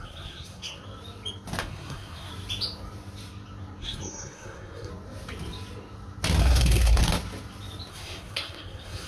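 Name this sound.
lovebird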